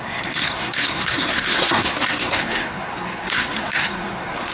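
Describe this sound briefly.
Moesta pizza cutter wheel rolling and scraping through a baked pizza onto a wooden board, in repeated irregular cutting strokes.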